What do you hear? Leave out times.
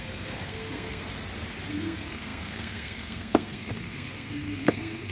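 Chicken hot pot sizzling on a hot sizzler plate, a steady hiss.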